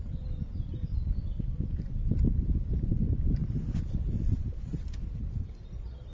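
Irregular low rumbling of wind buffeting the microphone, strongest in the middle, with a few light clicks from the scale and sling being handled, and faint bird chirps early on.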